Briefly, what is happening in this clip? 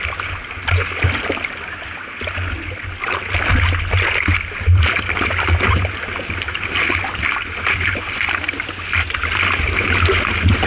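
Seawater splashing and sloshing around a surfboard paddled through whitewater.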